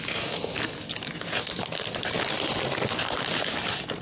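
Soft crinkling and rustling of thin plastic, with many small clicks, as diamond painting supplies are handled; it stops about four seconds in.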